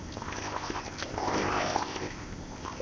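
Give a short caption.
Double-bladed kayak paddle dipping and pulling through calm river water, several unhurried strokes with soft splashing and dripping.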